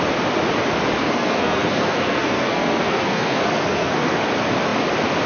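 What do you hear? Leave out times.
Steady rushing of running water, even and unbroken, with a few faint ticks scattered through it.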